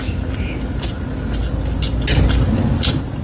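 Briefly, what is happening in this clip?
Fingers mixing rice with fish curry and dal on a plastic plate, with chewing: soft squishing broken by a few sharp clicks and taps.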